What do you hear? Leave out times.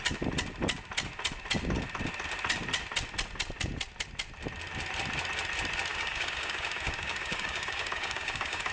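Slavia D8 8 hp stationary engine running.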